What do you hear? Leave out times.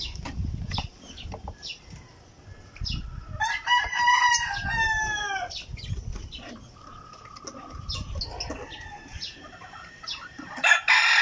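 Roosters crowing.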